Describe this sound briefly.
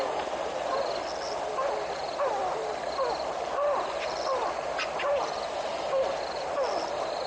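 African wild dogs twittering at a kill: many short, scattered chirping calls, some rising quickly in pitch.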